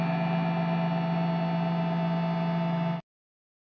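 A loud, sustained ambient drone of several steady held tones closing a post-black-metal track. It cuts off suddenly a little over two and a half seconds in.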